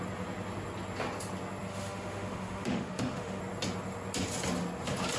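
A metal baking tray being slid into an oven: a series of knocks and clacks as the tray meets the oven rack and the oven door is handled, over a steady low hum.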